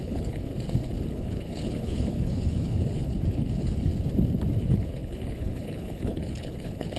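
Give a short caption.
Wind rushing over a helmet camera's microphone while a mountain bike rolls down a dry dirt trail scattered with leaves, the tyres running over the loose ground.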